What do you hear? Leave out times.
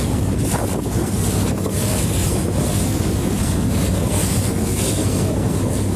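A motorboat's engine drones steadily under way, with wind buffeting the microphone in uneven gusts and water rushing past the hull.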